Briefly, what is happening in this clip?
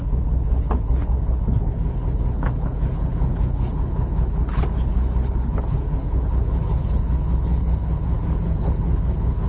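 A fishing boat's engine runs at a steady, low drone, with a few sharp clicks and knocks from gear on board.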